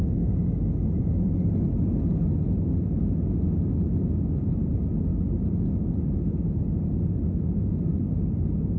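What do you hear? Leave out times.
Airliner cabin noise by a window seat over the wing: a steady rumble of the jet engines and the aircraft rolling along the runway.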